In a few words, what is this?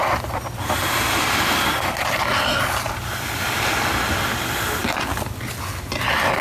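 blowing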